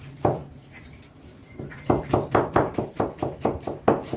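Knife finely slicing a red onion on a plastic cutting board, the blade knocking the board in quick even strokes, about five a second. One stroke comes about half a second in, then a pause of over a second, then steady slicing resumes about two seconds in.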